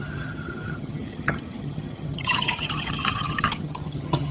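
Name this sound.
pouring water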